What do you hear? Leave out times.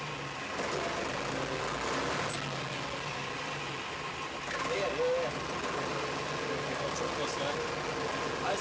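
Torpedo TD55A Adriatic tractor's diesel engine running steadily, heard from the driver's seat while the tractor drives.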